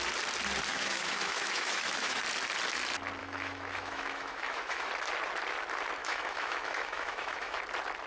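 Large audience applauding. About three seconds in, the applause drops suddenly to a quieter, thinner clapping, which then slowly fades.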